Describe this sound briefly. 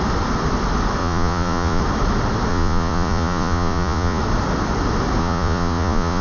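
Heavy streams of water pouring from a concrete fountain's square outlets and splashing into the pool below, a steady, unbroken rush.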